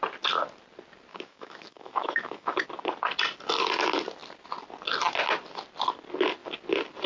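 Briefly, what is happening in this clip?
Close-miked eating sounds: wet chewing with irregular crisp crunches and mouth clicks, from mouthfuls of saffron rice, pan kebab and fried potato tahdig eaten by hand.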